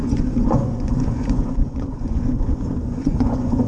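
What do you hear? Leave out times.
Steady wind rumble on a cyclocross bike's action camera microphone as the bike is ridden over a bumpy grass and mud course, with scattered knocks and rattles from the bike over the rough ground.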